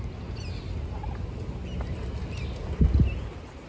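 Moorhen chicks giving a few short, high peeps, with a brief low thump about three seconds in.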